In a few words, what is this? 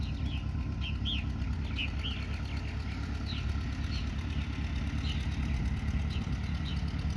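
tractor engine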